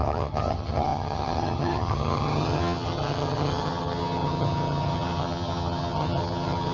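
Tractor-driven Claas disc mower spinning up: the drive and engine rise in pitch over about three seconds as the discs come up to speed, then run at a steady working pitch.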